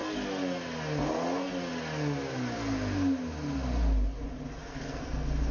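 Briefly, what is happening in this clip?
Exhaust of a 2019 BMW 320i M Sport's turbocharged 2.0-litre four-cylinder, heard at the tailpipe in sport mode.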